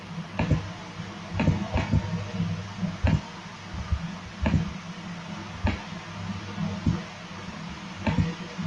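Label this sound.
computer mouse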